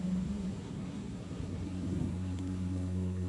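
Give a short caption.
A steady, low mechanical hum of a running motor, several tones held at once without change.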